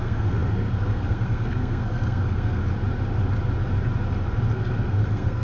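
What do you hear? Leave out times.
Steady low hum of a stationary car running, heard from inside its cabin, with a few faint light clicks.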